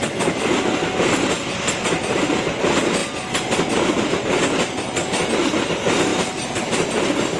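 Pasundan train's economy-class passenger coaches rolling past close by, the wheels clattering over the rail joints in a steady clickety-clack rhythm.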